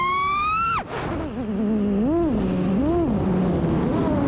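FPV racing quadcopter's brushless motors whining on a 6S battery, pitch climbing then dropping suddenly about a second in as the throttle is cut. The low whine then rises and falls in a few short throttle blips before climbing again near the end.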